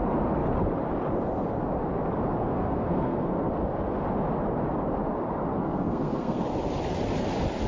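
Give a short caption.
Whitewater rapid rushing loudly around an inflatable kayak in the thick of it, with wind buffeting the microphone.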